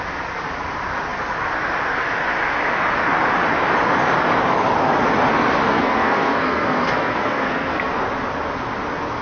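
Road traffic on a street: a car passing, its tyre and engine noise swelling to a peak about halfway through and then fading away.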